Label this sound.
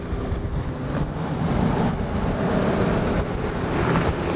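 SUV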